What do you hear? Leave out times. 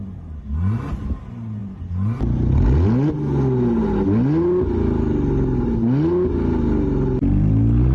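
Mercedes-Benz S400 (W222) 3.0-litre twin-turbo V6 through a stainless mid pipe and valved muffler.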